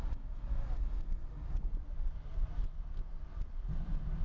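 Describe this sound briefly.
Road noise inside a moving car: a steady low rumble of tyres and engine, with a few small knocks from bumps in the road.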